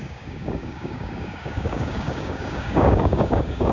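Outdoor street noise: wind buffeting the phone's microphone over a low rumble of traffic, rougher and louder about three seconds in.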